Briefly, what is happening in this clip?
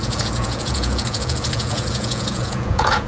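Repair-bench sounds.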